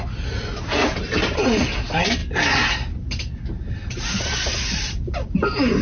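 A man's hard, forceful breaths blown out in hissy bursts about a second apart, with short strained grunts between them, from the exertion of pressing a barbell rep after rep; one long exhale comes near the end.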